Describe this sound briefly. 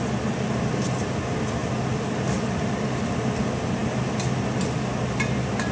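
Wooden spatula stirring beef strips in a metal pot, with several light clicks of the spatula against the pot, over a steady appliance hum.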